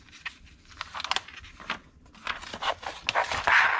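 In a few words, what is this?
paper page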